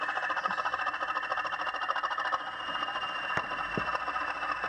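Sound-decoder recording of a Class 20 diesel locomotive's English Electric engine running, played through the model's small twin speaker: a steady, fast engine beat with little bass, and a faint whine climbing slightly in pitch. A couple of sharp clicks come about three seconds in.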